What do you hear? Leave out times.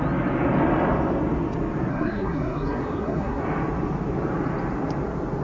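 An Airbus A320's two jet engines at takeoff power during the climb-out: a broad, steady rumble that slowly fades and loses its higher tones as the aircraft draws away.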